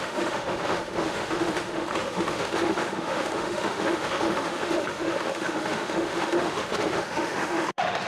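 Ice-cream container being turned by hand in a packed bed of crushed ice and rock salt, the ice and salt grinding and crunching against its sides in a continuous rattle of small clicks. The sound cuts out for an instant about seven and a half seconds in.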